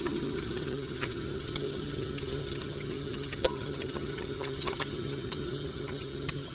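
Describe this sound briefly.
Small fish shallow-frying in hot oil in a wide wok, sizzling steadily. A steel spatula makes scattered sharp clinks and scrapes against the pan as the half-fried pieces are turned and lifted out.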